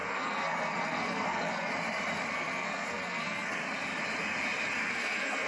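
A loud, steady rushing noise that swells a little after the middle.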